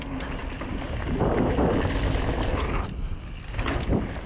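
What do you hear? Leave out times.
Mountain bike being ridden fast down a dirt trail: tyres rolling on dirt, with scattered knocks and rattles from the bike and wind buffeting the microphone.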